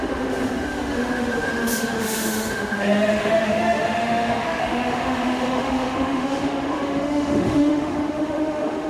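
Passenger train running, with a steady whine over rumble that steps up in pitch about three seconds in and then slowly rises, and a short hiss about one and a half seconds in.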